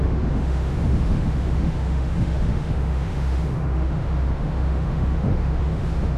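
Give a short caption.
Passenger ferry underway: the low drone of its engines with a regular throb, under the rush of the churning wake and wind buffeting the microphone.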